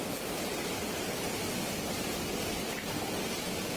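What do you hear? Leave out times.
Loud, steady rushing noise of typhoon wind and rain, with no breaks or distinct events.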